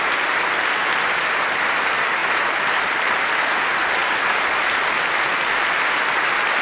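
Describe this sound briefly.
Large audience applauding.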